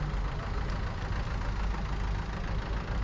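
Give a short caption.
City street traffic heard from a moving bicycle: cars and motorcycles passing with their engines running, over a steady low rumble of wind on the microphone.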